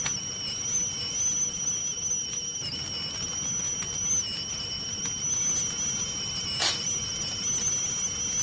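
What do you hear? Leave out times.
Stovetop tea kettle whistling at the boil.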